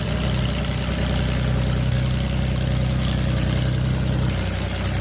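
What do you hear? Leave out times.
Allison V-1710 liquid-cooled V-12 aircraft engine running on a ground stand with a steady drone.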